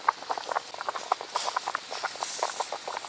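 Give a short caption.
Fish steaming on a plate inside a large metal pot.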